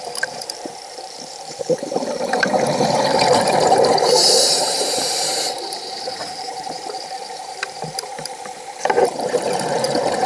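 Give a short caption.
Scuba diver breathing through a regulator underwater.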